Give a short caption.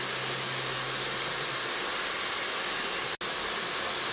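Two handheld hair dryers running together, a loud, steady rush of air.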